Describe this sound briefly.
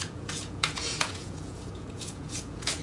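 Tarot cards being shuffled by hand.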